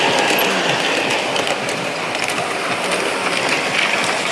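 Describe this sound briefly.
LGB G-scale model trains running on the track.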